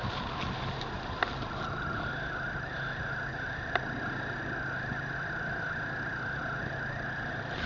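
Steady outdoor background noise among trees: an even hiss with a constant mid-pitched drone and a low hum, broken by two sharp clicks about one and a half and four seconds in.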